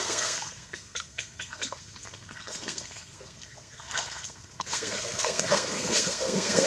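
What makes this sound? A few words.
water splashing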